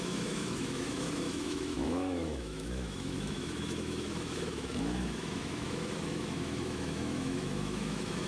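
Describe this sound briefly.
Motorcycle engine running hard while riding, revving up and easing off again and again. Its pitch climbs and drops several times.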